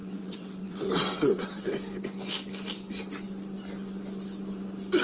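A steady low electrical-sounding hum with a few light clicks and knocks, a soft mumble about half a second in and a short voice sound near the end.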